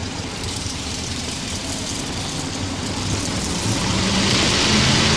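Engine of a modified 4x4 pulling truck running, getting louder from about four seconds in.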